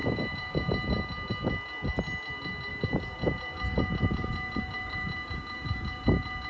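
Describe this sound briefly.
Level-crossing warning bell ringing steadily while the barrier arms rise, the bell still sounding until the barriers are fully up. Irregular low rumbling thumps, like wind on the microphone, run underneath.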